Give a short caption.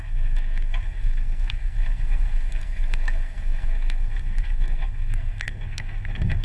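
2015 Jeep Wrangler Sport's 3.6-litre V6 running steadily as it creeps through deep trail water.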